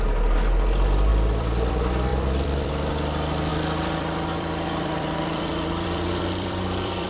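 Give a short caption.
Wheel loader's diesel engine working under load while clearing deep snow.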